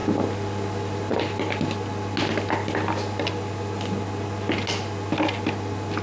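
Irregular soft taps and clicks of butternut squash pieces being set into an oiled metal baking tray, over a steady low hum.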